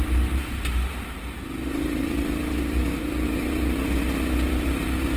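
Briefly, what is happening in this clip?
KTM 990 Adventure's V-twin engine pulling the loaded bike uphill on a loose rocky track.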